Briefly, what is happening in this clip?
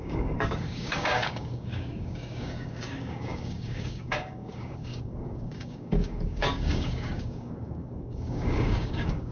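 Hard scrap items clinking and clanking as they are rummaged through and knocked together, in irregular bursts with a few louder clanks, over a steady low hum.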